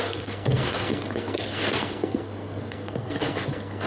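Knife blade scratching and cutting through packing tape and cardboard on a parcel, with a sharp knock at the start and a dull thump just under a second in as the box is handled, then scattered small clicks and a soft scraping hiss.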